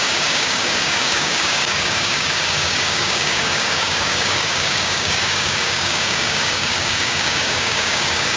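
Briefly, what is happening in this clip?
Scrap-steel crushing and sorting line running: a loud, steady, dense rushing noise of the crusher and conveyors handling shredded metal.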